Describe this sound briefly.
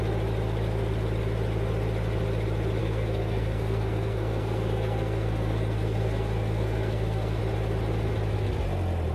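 1956 Ferguson TO35 tractor engine idling steadily, run to move the fresh gear oil around the transmission.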